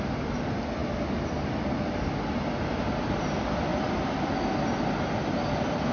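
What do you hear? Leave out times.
Indian Railways WAP-4 electric locomotive hauling a passenger train past on the rails, a steady rumble of wheels and running gear that grows slightly louder as the locomotive comes alongside.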